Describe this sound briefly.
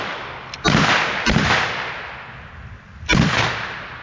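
Six gunshots from a small H&R revolver fired at close range into a watermelon.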